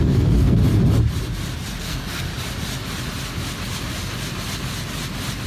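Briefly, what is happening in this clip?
Automatic car wash heard from inside the car.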